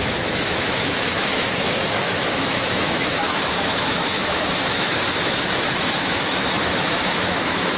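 Fast-flowing river floodwater rushing past a bridge: a steady, even rushing noise.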